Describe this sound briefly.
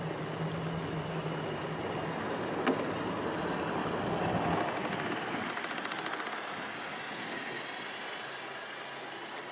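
Electric drivetrains of RC scale crawler trucks whining as they drive through a shallow running stream, with the water rushing and splashing around the tyres.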